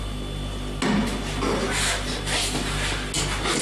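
Handling noises at a water softener's control valve and flexible hoses: a single knock about a second in, then light clicks and rustling.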